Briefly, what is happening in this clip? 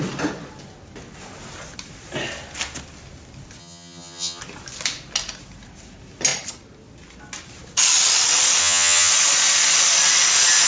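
Scattered knocks and clatter.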